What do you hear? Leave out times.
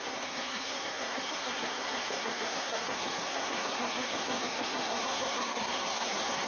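Triple-headed train of three small narrow-gauge steam tank locomotives working toward and into the station: the hiss and exhaust of the engines grow steadily louder as the train draws near.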